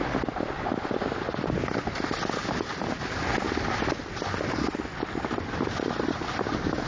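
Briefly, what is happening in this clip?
Steady crunching and scraping of snow as someone moves over a shallow snow-covered track, with wind rushing on the microphone.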